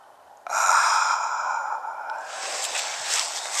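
A long, loud sighing exhale close to the microphone, starting suddenly about a second in, followed by wind rushing and buffeting on the microphone.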